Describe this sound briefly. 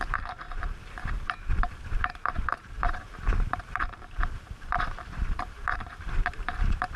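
Hikers' footsteps and trekking-pole tips striking a dry, rocky dirt trail.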